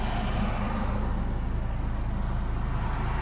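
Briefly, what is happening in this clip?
Car cabin noise while driving: a steady low engine and road rumble.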